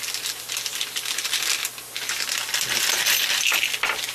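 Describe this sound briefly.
Small metal screws clinking and rattling in a clear plastic bag as it is handled, with the bag crinkling.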